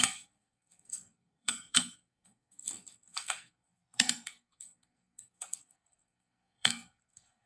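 Ice cubes dropped from an ice tray into glass mugs, each landing with a sharp clink; about ten separate knocks with short silent gaps between them.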